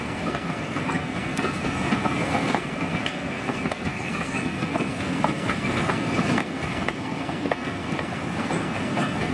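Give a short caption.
Passenger coaches of a steam-hauled train rolling slowly past at close range, their wheels clicking over the rail joints in a steady clickety-clack.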